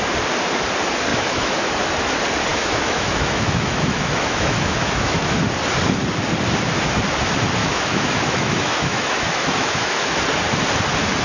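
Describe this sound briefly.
River in flood rushing over shallow stony rapids: a steady, unbroken rush of fast water.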